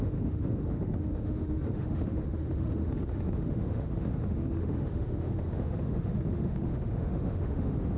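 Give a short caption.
Heavy wind noise on the microphone of a motorcycle at highway speed, with the KTM 390 Duke's single-cylinder engine note underneath, rising slowly in pitch as the bike accelerates.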